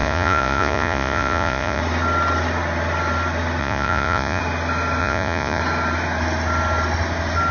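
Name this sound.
reversing alarm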